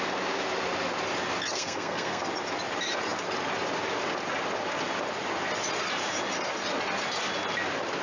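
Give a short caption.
Tracked demolition excavators working: diesel engines running steadily under hydraulic load, with metallic track clatter and a few sharp knocks of steel and rubble.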